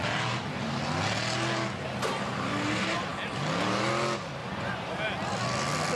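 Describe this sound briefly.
Off-road buggy and truck engines revving hard, pitch rising and falling with the throttle, mixed with spectators shouting. The sound changes abruptly several times.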